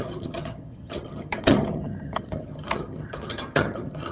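Lock-picking tools clicking, scraping and jangling in a half euro cylinder lock, in an irregular run of small metal clicks and rattles as the lock is picked.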